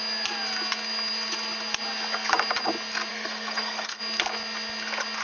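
Cordless drill/driver running in short spurts as fasteners are driven into a wooden support beam, with clicks and knocks of the work. A steady low hum runs underneath.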